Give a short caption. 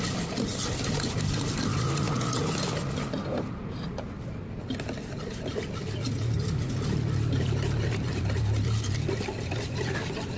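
A whisk beating an egg-and-sugar mixture, scraping against the sides of an enamel pot. Later, sparser clicks and taps as a silicone spatula stirs the thin mixture in the pot.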